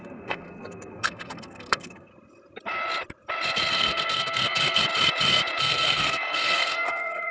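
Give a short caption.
Metal lathe running with a steady high-pitched whine over a hiss.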